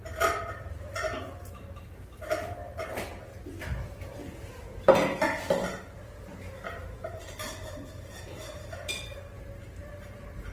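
Kitchen knife and dishes knocking and clinking while vegetables are cut: about eight irregular knocks, the loudest a cluster about four and a half seconds in, over a low steady hum.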